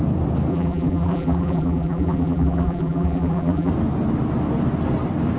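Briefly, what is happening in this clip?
Steady drone of a bus engine and road noise heard from inside the passenger cabin while the bus drives along the road.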